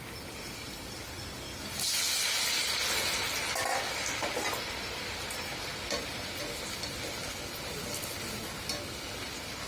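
Urad dal vadas deep-frying in hot oil: a steady sizzle that surges sharply about one and a half seconds in, then settles. A wire spider strainer clinks against the pan a few times.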